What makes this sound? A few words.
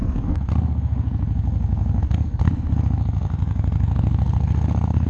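motorcycle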